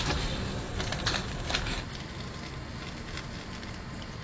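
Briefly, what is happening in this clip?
Udon broth boiling in a stainless steel pot on a gas stove, bubbling with scattered sharp crackles and ticks.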